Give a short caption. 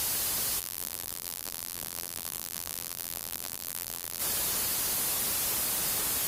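PlasmaCam CNC plasma cutter's torch cutting through 5/8-inch plate: a loud, steady hiss from the arc and its air jet.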